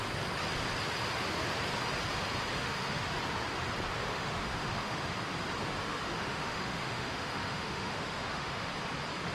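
Waterfall cascades rushing: a steady, even sound of falling water without breaks.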